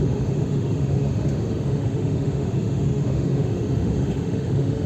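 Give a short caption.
Road vehicle travelling at a steady speed, heard from inside the cabin: an even, low drone of engine and tyre noise with no marked changes.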